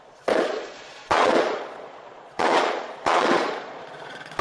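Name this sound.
fireworks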